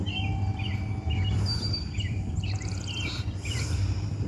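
Small birds chirping, short call notes repeated about every half second, with a brief whistle near the start and a short buzzy trill in the middle, over a steady low hum.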